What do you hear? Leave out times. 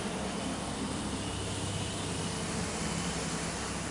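Chevrolet Super Brigadier dump truck's diesel engine running as the truck passes and pulls away.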